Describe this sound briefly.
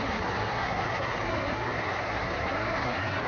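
Motor vehicle running steadily at road speed, its engine drone mixed with road and wind noise heard from a camera mounted on the vehicle.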